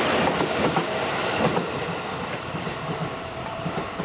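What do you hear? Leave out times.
A JR West electric multiple-unit train pulling away.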